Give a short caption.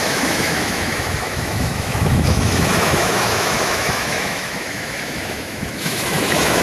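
Small sea waves breaking and washing up a sandy beach.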